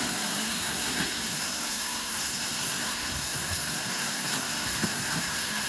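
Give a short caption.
Cordless drill running in reverse at low gear.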